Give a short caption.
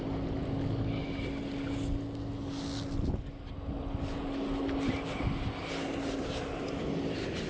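Wind buffeting the microphone.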